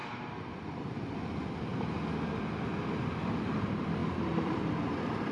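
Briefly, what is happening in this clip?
Scania articulated trucks driving past at road speed: diesel engines running under the hiss of tyres on the road, in several shots that cut abruptly from one to the next.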